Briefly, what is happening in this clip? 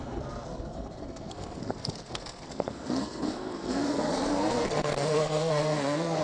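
Two-stroke motocross bike engine revving hard under acceleration, its pitch climbing in four or five long surges and dropping back between them as the rider shifts and rolls off.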